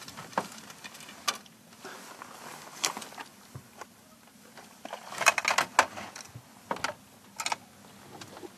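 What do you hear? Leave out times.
Fishing tackle being handled while a rig is set up: irregular small clicks and light rattles.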